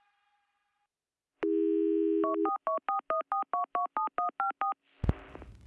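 Telephone dial tone, then rapid touch-tone (DTMF) dialing: about a dozen short two-tone beeps at roughly five a second. A click follows near the end.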